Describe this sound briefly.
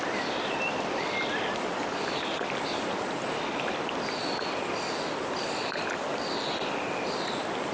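Lakeside ambience: water lapping steadily at the shore, with birds calling over and over in short high notes and a few sharp clicks.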